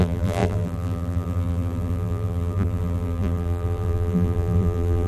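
Locomotive heard from inside its cab as it creeps along at shunting speed: a steady low hum with a few faint steady whining tones and the odd faint click.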